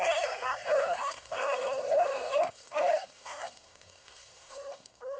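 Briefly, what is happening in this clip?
Rabbit hounds barking and baying in short yelps and longer drawn-out howls, several voices overlapping, starting suddenly.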